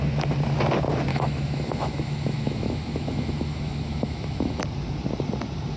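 Ford E-350 Super Duty box truck's engine idling with a steady low hum, while footsteps crunch irregularly on gravel close by. A sharp click comes about five seconds in.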